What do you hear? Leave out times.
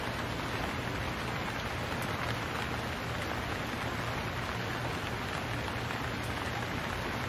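Steady hiss of rain falling, even throughout.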